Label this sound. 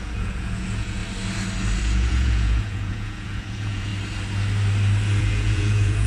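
rumble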